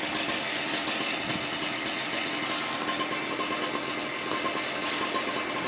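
An engine running steadily at an even speed, with a faint constant hum.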